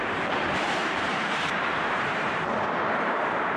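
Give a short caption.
Ice hockey play on an indoor rink: a steady hiss of skates on ice echoing in the arena.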